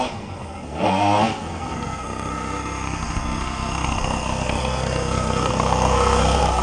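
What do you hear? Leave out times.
Primal RC 1/5-scale Raminator monster truck's two-stroke gas engine.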